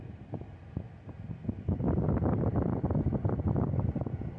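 A car moving off slowly, heard from inside the cabin. A rough, crackling rumble grows loud about two seconds in and stays loud.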